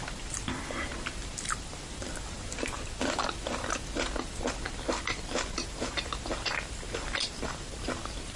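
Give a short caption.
Close-miked eating: biting and chewing a shrimp coated in chili butter sauce, with many small wet clicks and crackles from the mouth and fingers throughout.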